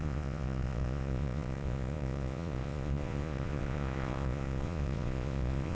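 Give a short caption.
Honda VT750S motorcycle's V-twin engine running steadily while the bike cruises along the road.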